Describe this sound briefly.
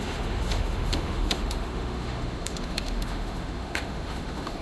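Small, irregular metal clicks and ticks of a screwdriver working the screws of a brake master cylinder reservoir cover, over a low steady hum.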